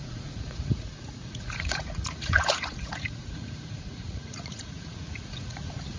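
Hands washing raw pork belly in a metal basin of water: splashing and sloshing, with a cluster of louder splashes about one to three seconds in and lighter ones later, over a low steady rumble.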